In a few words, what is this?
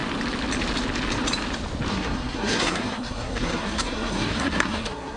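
mountain bike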